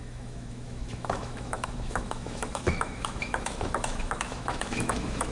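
Table tennis rally: the ball clicks sharply off the players' rubber-faced bats and bounces on the table in quick, even alternation, more than a dozen hits starting about a second in and running to the end.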